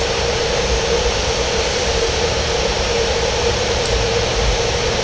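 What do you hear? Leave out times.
Steady background hiss with a constant mid-pitched hum and low rumble, like a fan or air conditioner running in the room.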